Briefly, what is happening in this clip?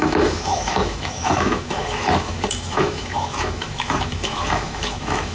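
A person chewing a wet chunk of natural clay chalk soaked in clay water, close to the microphone.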